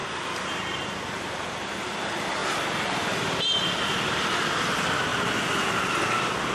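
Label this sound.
traffic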